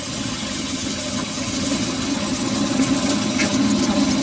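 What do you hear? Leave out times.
Cola coming to a rolling boil in a stainless saucepan, stirred with a wooden spoon: a steady bubbling rumble that grows slightly louder.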